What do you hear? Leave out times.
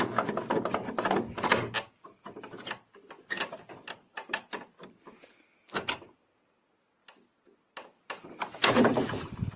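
A metal slide bolt on a wooden plank door rattling and clicking as it is worked, with many small knocks.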